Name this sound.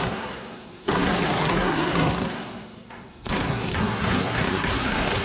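air chisel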